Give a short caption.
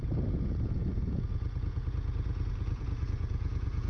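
Moto Guzzi Griso's V-twin engine running at low speed as the motorcycle rolls slowly and pulls into a parking space.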